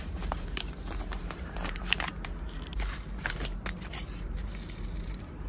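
Paper seed packets handled close up: crinkling and rustling, with scattered sharp clicks.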